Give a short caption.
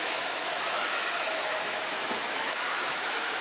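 Steady rushing noise of running water in an indoor swimming pool, as from the overflow gutters and circulation, with faint voices in the background.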